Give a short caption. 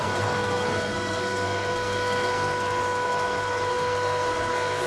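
Hot air popcorn machine running: a steady mechanical drone with a constant high whine.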